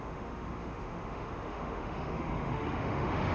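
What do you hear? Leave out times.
Steady street traffic noise.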